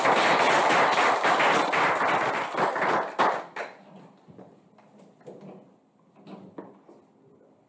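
Audience applauding, a dense patter of claps that dies away about three and a half seconds in, followed by faint scattered knocks and rustles.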